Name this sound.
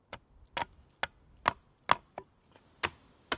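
hatchet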